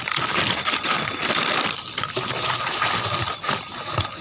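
A twig scraping and poking through dry, crumbly soil and leaf litter: irregular scratchy crackles and small clicks.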